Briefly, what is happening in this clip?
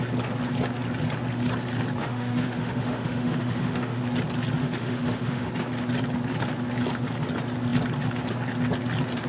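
Magic Chef 20-pound washing machine in its wash phase, agitating an extra-small load at its lowest water level: the motor runs with a steady hum while the water sloshes in the tub.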